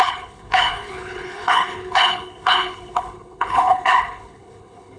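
Kitchen knife chopping smashed garlic cloves on a wooden cutting board: about eight sharp knocks of the blade on the board, roughly two a second, stopping about four seconds in.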